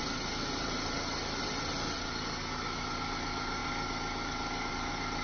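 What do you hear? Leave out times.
Small airbrush compressor running with a steady, unchanging hum.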